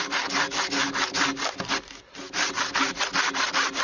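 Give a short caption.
Hand saw cutting through a log with fast, steady back-and-forth strokes.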